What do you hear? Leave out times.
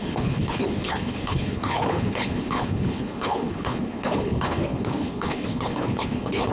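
Spatula repeatedly scraping and clacking against a metal kadai as a thick masala paste with chopped tomatoes is stirred and sautéed, in irregular strokes over a light frying sizzle.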